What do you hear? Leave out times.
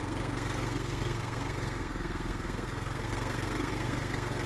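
Trail Master MB200 mini bike's 196cc single-cylinder engine running steadily while the bike is ridden along.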